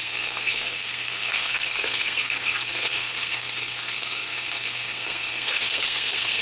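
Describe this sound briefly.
Food sizzling in a hot pan: a steady crackling hiss with a few slightly louder crackles scattered through it.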